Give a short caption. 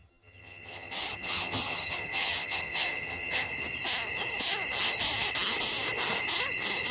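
Longhorn beetle stridulation: rapid, irregular dry clicking and rasping over steady high-pitched tones.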